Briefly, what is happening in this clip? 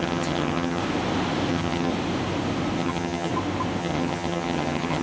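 Steady rumble and hum of an idling vehicle, with a fan-like hiss, heard from inside the cab.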